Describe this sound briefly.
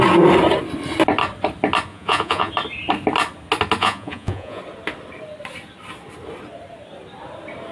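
Wooden boards and strips handled and knocked together on a workbench: a run of clicks and knocks.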